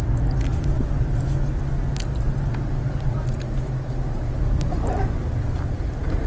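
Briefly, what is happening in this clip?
A person chewing and biting into fried chicken, with short wet mouth clicks, over a steady low rumble.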